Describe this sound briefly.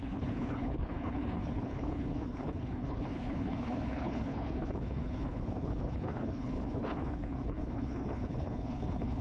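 A fishing boat's engine running steadily, with wind buffeting the microphone and a few brief knocks.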